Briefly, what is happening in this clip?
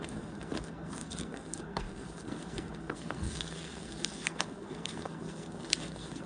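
Homemade borax-free slime being pressed and squeezed by hand: soft sticky crackling with scattered small pops and clicks, thicker in a few stretches, over a faint steady hum.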